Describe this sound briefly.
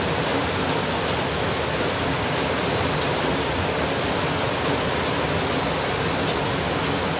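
Steady, unbroken rush of fast-flowing floodwater surging through a flooded courtyard.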